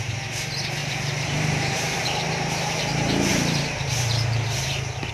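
Outdoor tree ambience: birds chirping in short high calls over a steady low hum.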